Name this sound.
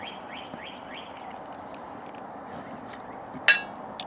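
spoon and bowl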